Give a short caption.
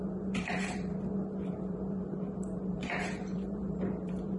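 Kitchen knife cutting orange bell pepper on a bamboo cutting board.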